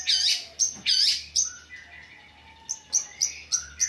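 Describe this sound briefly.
Caged long-tailed shrike (cendet) singing loudly: rapid runs of harsh chirping notes in the style of a tree sparrow, in long bouts broken by a couple of short pauses.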